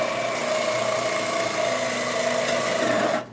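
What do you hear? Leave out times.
Nested white plastic buckets being twisted and pulled apart, plastic rubbing and squeaking against plastic in long strokes with wavering pitch.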